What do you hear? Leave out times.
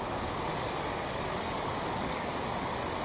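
Steady rush of water pouring through J. Percy Priest Dam's open gates into the tailrace.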